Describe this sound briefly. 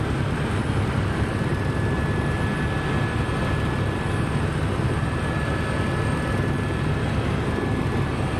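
Helicopter in flight heard from inside the cabin: a loud, steady drone of rotor and engine, with thin steady tones above it.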